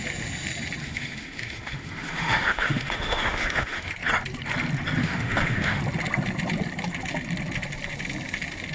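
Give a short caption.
Underwater scuba breathing through a regulator.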